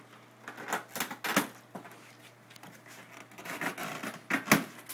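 Plastic strapping on a cardboard shipping box being cut and pulled off by hand: a few sharp clicks about a second in, a rustling scrape of strap against cardboard near four seconds, then two sharp snaps, the loudest sounds, just after.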